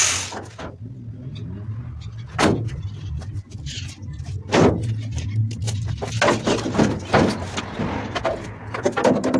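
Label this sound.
angle grinder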